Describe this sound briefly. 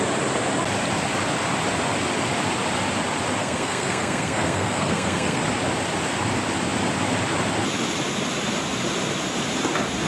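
Steady rushing of a waterfall and cascading mountain stream in a narrow rock gorge.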